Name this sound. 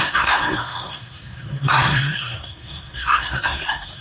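spoon and pan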